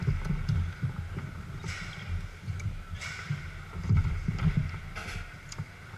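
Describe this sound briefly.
Garlando foosball table in fast play: rods sliding and spinning, with an irregular run of knocks and sharp clacks from the ball and figures.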